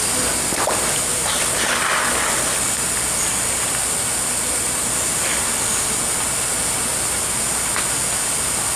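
Rainforest ambience: a steady high-pitched hiss, with a couple of faint footsteps on the stony stream bank about a half and one and a half seconds in.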